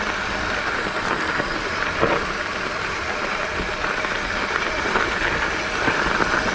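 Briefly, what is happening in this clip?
Mountain bike riding down a dirt trail, heard from a camera mounted on the rider or bike: steady wind and tyre rumble with occasional sharp knocks as the bike rattles over rough ground.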